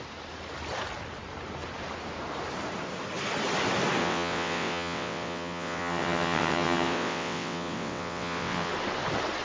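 Surf washing up onto a sandy beach, a steady rushing that swells louder twice as waves come in, with some wind.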